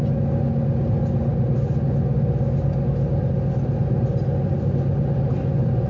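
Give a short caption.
Ocean Jet fast ferry's engines droning steadily with a deep, even hum, heard from inside the passenger cabin.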